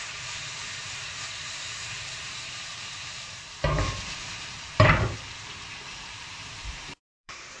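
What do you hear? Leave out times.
Chopped meat sizzling in a frying pan, a steady hiss, with a few short knocks and scrapes.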